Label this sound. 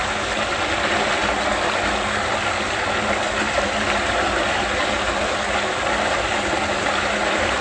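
whirlpool water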